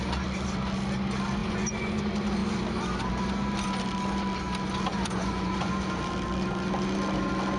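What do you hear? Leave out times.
A 1988 Toyota 4Runner's engine drones steadily at low speed on a rocky dirt trail, heard from inside the cab, with its pitch drifting slightly. Tyres crunch over gravel under it, with small knocks and rattles.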